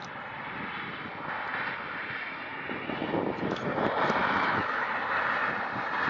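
Airliner jet engines on the runway, a steady rushing engine noise that swells louder over the last few seconds.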